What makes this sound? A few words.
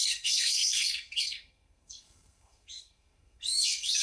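bird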